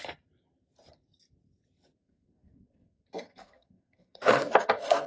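Plastic toy packaging crinkling as it is handled: a brief burst at the start, a short one about three and a half seconds in, and a louder, longer crinkling near the end.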